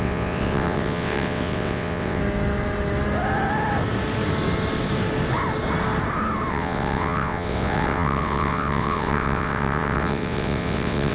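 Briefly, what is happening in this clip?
Electric motor and propeller of a Bixler RC plane, heard from a camera riding on the plane: a steady whine over wind rush.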